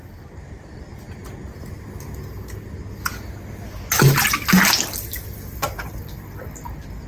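A small toy car plopping into a swimming pool: two short splashes about half a second apart, a little past the middle.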